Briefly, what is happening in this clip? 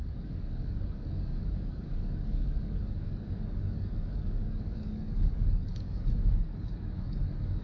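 Steady low road and tyre rumble inside the cabin of a 2020 Mazda CX-30 on the move.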